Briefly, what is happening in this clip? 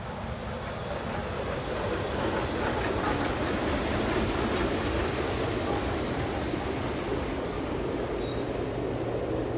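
Steam-hauled passenger train, led by Reading & Northern locomotive 2102, rolling across a stone arch bridge above.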